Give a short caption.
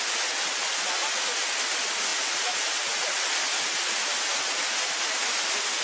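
Waterfall rushing steadily, water pouring over rock.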